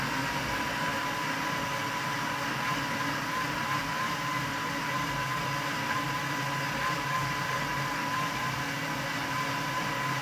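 Countertop blender motor running at full speed, blending a carrot, apple, celery and lemon mix for juice: it spins up right at the start and holds a loud, steady whine. These are the last few seconds of blending to break up the remaining chunks.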